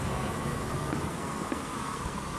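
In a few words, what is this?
bus engine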